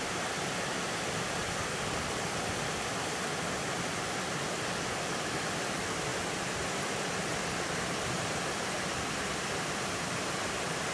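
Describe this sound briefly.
Forest stream rushing over small waterfalls.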